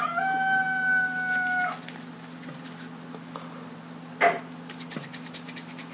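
A rooster crowing: one long held call that stops about one and a half seconds in, over a steady low hum. Later there is a sharp tap, then a quick run of light clicks.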